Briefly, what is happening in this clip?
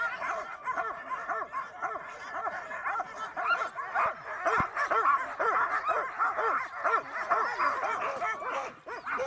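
A crowd of harnessed Alaskan sled dogs barking and yipping together, many voices overlapping without pause. Huskies make this noise while their teams are halted and not running.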